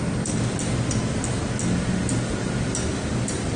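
Pen tip tapping and clicking on a whiteboard as a long number is written digit by digit: a run of light, sharp ticks, irregular, about two or three a second.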